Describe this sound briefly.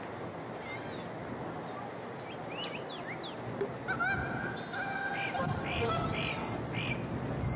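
Birds calling outdoors: many short, high chirps and whistles scattered throughout.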